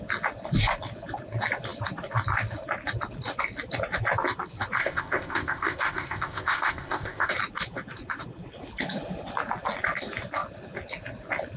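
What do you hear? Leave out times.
Close-miked chewing of white rice and curried boiled egg eaten by hand, with many quick mouth clicks.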